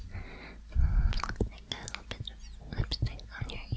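A woman whispering close to the microphone, with scattered short soft clicks.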